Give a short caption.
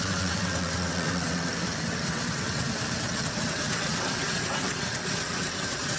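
Ford 351 Windsor V8 idling cold on a closed choke shortly after a frosty cold start, running steadily.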